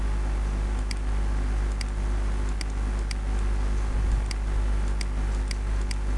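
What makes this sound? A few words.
electrical hum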